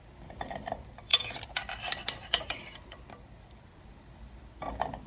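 A perforated metal skimmer clinking and scraping against a glass bowl and a porcelain plate as syrup-soaked fried dough balls are scooped out and slid onto the plate. There is a run of sharp clinks a little over a second in, and a few more near the end.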